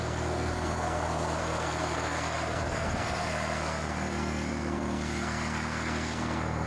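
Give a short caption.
Rescue hovercraft running steadily: its engine and large rear ducted propeller fan drive the craft off the sand and across the icy lake.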